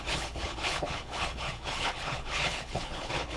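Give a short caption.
Small razor plane shaving a balsa wing's leading edge in a rapid series of short scraping strokes, rounding over the corner.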